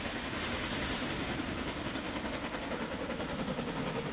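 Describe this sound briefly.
Norfolk & Western class J 611, a 4-8-4 steam locomotive, pulling its passenger train over a bridge at speed: a steady, loud rush of exhaust and running gear.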